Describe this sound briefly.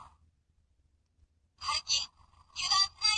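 Recorded voice lines played through the Sevenger figure's small built-in speaker, thin and with no bass, in three bursts with short silences between.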